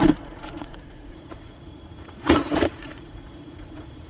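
A folded-steel jian sword slicing through a rolled cardboard target: one sharp cut about two and a half seconds in, with the fading end of an earlier cut at the very start.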